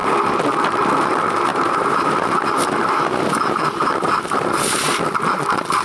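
Stand-up racing jet ski running flat out across choppy water, its engine a steady high drone under the rush of water spray and wind buffeting the microphone. A brief louder burst of hiss comes about five seconds in.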